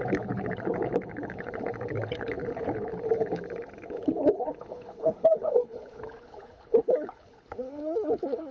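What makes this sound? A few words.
air bubbles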